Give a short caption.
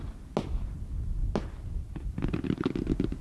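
Consumer firework batteries firing: a rapid, irregular string of launch bangs and small aerial bursts.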